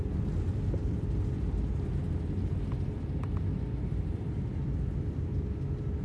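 Cabin noise of an Airbus A320-family airliner rolling along the runway after touchdown: a steady low rumble of engines and wheels, with a faint steady hum.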